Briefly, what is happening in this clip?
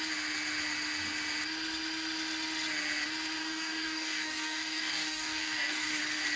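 Cordless drill running steadily, spinning an 8 mm threaded steel rod in a skate-bearing jig while a 5 mm drill bit, held still with pliers, reams a hole in the rod's end. The motor's steady whine dips slightly in pitch a few times as the load changes.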